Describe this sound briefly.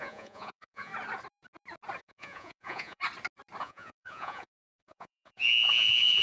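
A flock of domestic chickens clucking as they crowd around to be fed.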